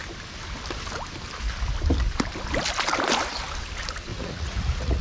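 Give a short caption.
Strong wind buffeting the microphone in low, gusty rumbles, with choppy lake water slapping against the boat's hull.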